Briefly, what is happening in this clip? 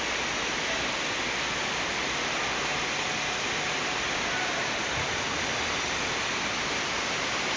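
Anyang Ruiheng RHCK8480 mill-roll CNC lathe turning grooves into a hardened steel roll, a steady noise of the machine and the cut.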